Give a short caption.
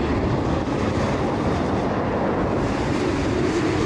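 Boeing 787-8 airliner on final approach passing low overhead, gear down, its twin turbofan engines running.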